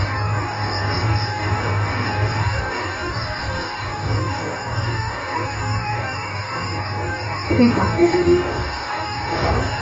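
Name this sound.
hum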